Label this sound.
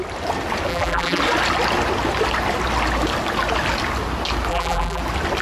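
water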